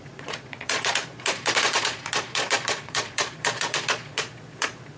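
Classic Bond 8 mm knitting machine's carriage pushed slowly across the needles by hand on a first row, the needles clicking through it in a quick, irregular run of sharp clicks. The clicks start about a second in and stop shortly before the end.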